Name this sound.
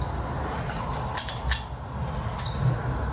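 bird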